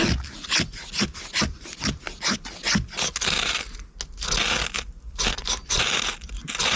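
A ferro rod (fire steel) being scraped with a striker, repeated rasping strokes about two a second, throwing sparks onto wood-shaving tinder to light a fire.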